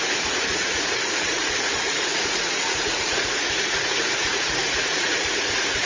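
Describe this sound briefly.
Small waterfall pouring over rocks into a pool.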